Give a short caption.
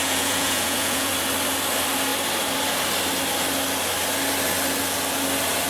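Engine of a T-Vac vacuum excavation unit running steadily.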